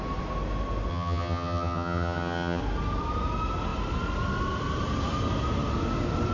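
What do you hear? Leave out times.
A metro train pulling out of an underground station. Its electric traction motors whine in several rising tones as it gathers speed, over a steady rumble of wheels on rail that swells as the carriages pass.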